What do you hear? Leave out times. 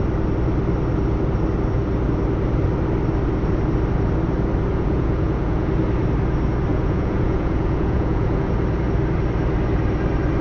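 Steady hum and rumble of a ferry's engines and on-board machinery, heard on the open upper deck.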